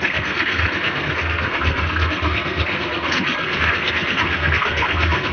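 A concrete mixer's stationary engine running steadily with a low, uneven thump, under the continuous churning noise of the mixer.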